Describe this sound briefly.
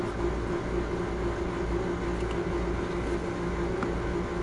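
Steady mechanical hum with a constant low drone and a rumble underneath.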